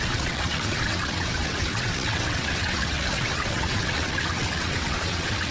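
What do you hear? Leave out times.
Steady trickling and splashing of running water in a koi pond, with a low steady hum underneath.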